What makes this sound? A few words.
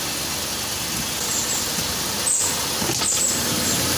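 car door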